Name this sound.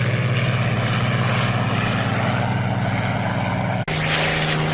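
aircraft engine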